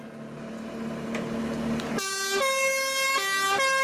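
Forklift engine running for about two seconds, then a two-tone emergency horn sounding, alternating between a lower and a higher note.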